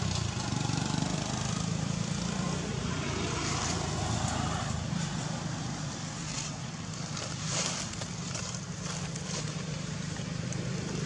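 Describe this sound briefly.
A motor vehicle engine running steadily in the background, a low hum.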